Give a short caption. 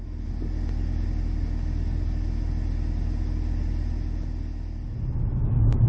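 Car heard from inside the cabin.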